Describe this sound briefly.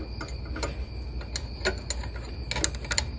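Irregular small metallic clicks and taps of a flare-nut wrench working the brake line fitting nuts on an ABS hydraulic unit, over a low hum and a faint steady high-pitched whine.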